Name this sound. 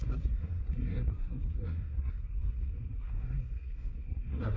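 rumble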